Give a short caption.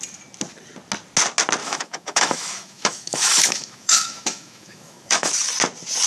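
Street hockey shots off a plastic shooting pad: a stick blade scraping and slapping across the pad, with sharp cracks as balls are struck.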